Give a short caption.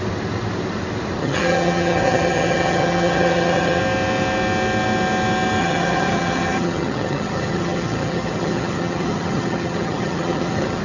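Scania P380 vacuum excavator truck running steadily, with a steady mechanical hum.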